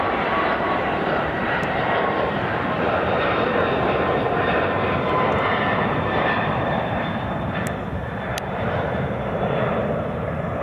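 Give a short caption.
Airbus A300-600's twin turbofan engines at take-off thrust: a steady, loud jet roar with a fan whine that slowly drops in pitch as the airliner climbs away.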